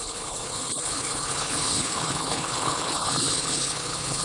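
Geyser portable camping shower's electric pump running with a steady hum while water sprays from the hose, the pump gurgling, the sign that the reservoir is running out of water.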